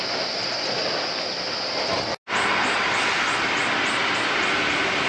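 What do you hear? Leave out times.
Cabin noise of a moving bus on a hill road: steady engine and road rumble with rattling.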